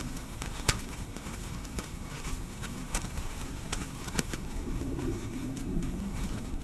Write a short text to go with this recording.
Recording of sound from a feather flag at entrance to parking lot for REAL WC soccer field.